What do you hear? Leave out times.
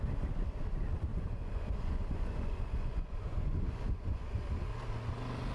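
Motorcycle riding at steady road speed, its engine running under heavy wind rush on the microphone.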